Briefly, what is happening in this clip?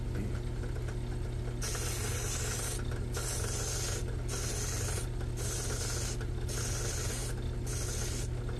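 Sanding drum spinning in a power drill's chuck, its motor humming steadily, while a hand-held wooden crankbait body is pressed against it in repeated short strokes of sanding hiss.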